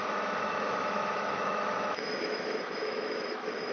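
Metal lathe drilling into a threaded steel workpiece with a twist drill fed from the tailstock, a steady machining sound with a held tone. About two seconds in the sound changes abruptly as a larger drill takes over, opening up the bore.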